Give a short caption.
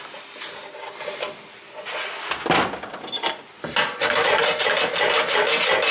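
Rhythmic back-and-forth rasping strokes of hand abrasive work, like a file or sandpaper worked over a part. The strokes come in bouts.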